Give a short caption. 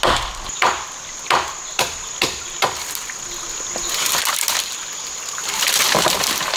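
A steady high-pitched insect drone of cicadas or crickets.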